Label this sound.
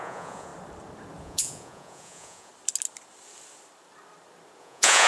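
revolver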